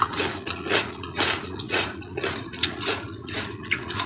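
Crunchy homemade potato chips being chewed: a steady run of crisp crunches, about two to three a second.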